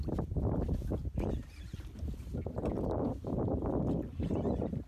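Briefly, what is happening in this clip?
Wind buffeting the microphone and water slapping against a small boat's hull, coming in gusts.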